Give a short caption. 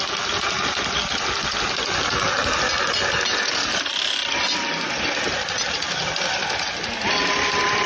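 Wood lathe motor running with a steady whine while a hand chisel scrapes and shaves the spinning wooden workpiece.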